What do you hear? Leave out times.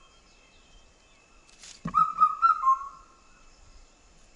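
A cuckoo calling.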